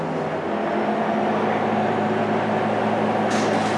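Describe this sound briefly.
Scania K230UB bus's diesel engine and ZF 6HP502C automatic gearbox pulling under load, heard from inside the passenger cabin.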